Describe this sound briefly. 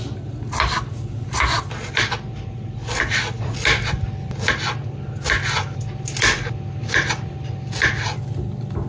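Kitchen knife dicing strawberries on a bamboo cutting board.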